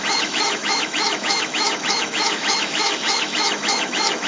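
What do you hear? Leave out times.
CO2 laser engraving machine running, its laser head sweeping rapidly back and forth across the bed, over a steady mechanical whir and hiss.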